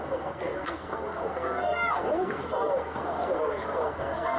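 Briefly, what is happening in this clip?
Indistinct voices of people at a soccer game, several talking and calling at once without clear words.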